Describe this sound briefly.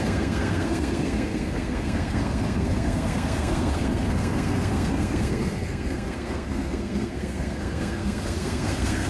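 Freight cars rolling past close by: a steady rumble of steel wheels on the rails, with clacking over rail joints and scattered clanks, and at times a faint high wheel squeal.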